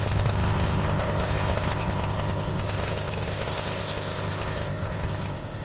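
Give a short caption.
Kubota DC-70 Plus combine harvester's diesel engine running steadily while the machine sits stuck in deep mud.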